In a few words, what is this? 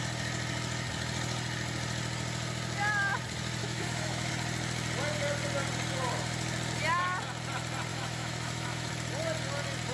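diesel generator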